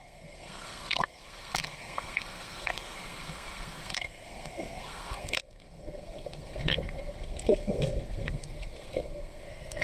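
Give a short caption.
Waterproof action camera at the river surface, with water lapping and splashing against its housing and sharp drop clicks.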